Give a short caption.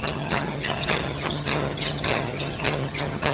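Dozens of dancers in trainers jumping together on a stage floor, their landings making a rapid, continuous run of thuds.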